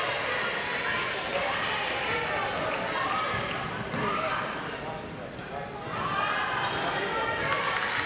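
A basketball bouncing on a hardwood gym floor during play, with sneakers squeaking in short high chirps. Voices ring out over it, echoing in the gym.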